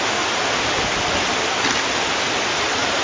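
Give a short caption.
Water pouring over a low river weir: a steady, even rush of falling water that does not let up.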